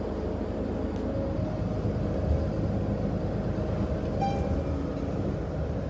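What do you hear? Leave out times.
City transit bus under way, heard from inside the passenger cabin: the engine and drivetrain run steadily under a constant rumble of road and tyre noise, with a faint whine that drifts slowly in pitch.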